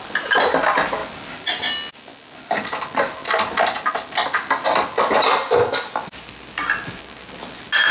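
Stainless steel stand-mixer bowl and dough hook clinking and clanking as the bowl is handled and taken off the mixer: a run of irregular metal knocks, loudest near the end.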